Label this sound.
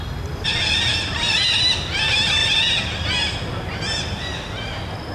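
animal calls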